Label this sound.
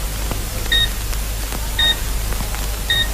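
heart monitor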